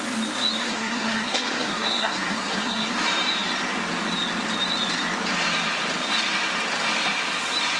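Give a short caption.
Screw-press manure dewatering machine running steadily, its electric motor and gearbox turning the screw as manure is fed into the hopper.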